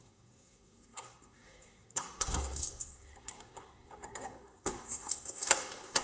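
Keys jangling and a door lock and handle clicking and rattling as a wooden door is unlocked by hand. Quiet at first, then a flurry of sharp clicks starts about one and a half seconds in and grows busier near the end.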